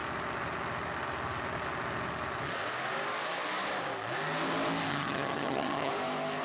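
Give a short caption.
Supercharged Holden Commodore ute drag car's blower-topped engine running hard on a drag-strip pass.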